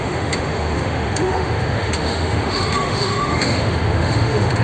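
Outdoor ambience: a steady low rumble of distant city traffic, with a few faint, short, high bird chirps from about two seconds in.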